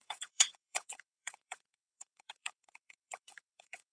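Typing on a computer keyboard: a run of light, irregular key clicks, several a second.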